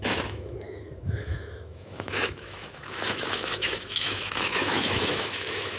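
Leafy radish tops rustling and crackling as a large green Margelan radish is pulled from the bed and handled among the plants, louder in the second half.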